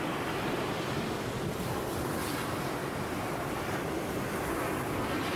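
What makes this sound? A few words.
sea waves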